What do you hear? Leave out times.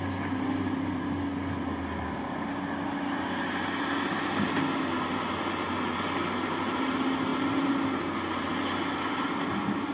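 Diesel engine of a Sany SY215C hydraulic excavator running steadily under digging load, its note wavering a little.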